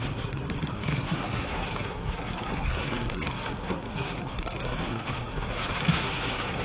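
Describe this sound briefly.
Steady rain on a moving car, heard from inside the cabin, mixed with the hiss of tyres on a wet highway and road noise.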